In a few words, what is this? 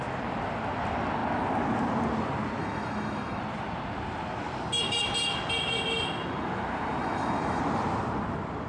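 car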